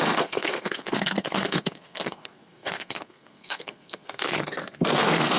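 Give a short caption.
Crinkly packaging rustling and crackling in quick bursts as yarn skeins are handled and pulled out of their wrapping.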